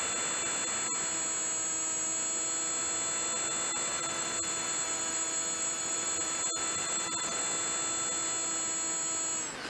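Model airplane's motor and propeller running at a steady throttle: a steady whine over wind rush on the onboard microphone. Near the end the whine drops away as the motor is cut, leaving only wind rushing past the airframe.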